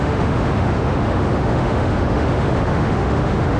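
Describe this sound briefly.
Piper Aztec twin-engine airplane in cruise flight: a steady low engine drone under a constant rush of wind noise, as picked up by a camera mounted outside on the airframe.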